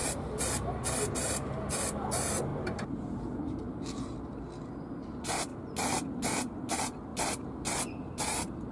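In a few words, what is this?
spray can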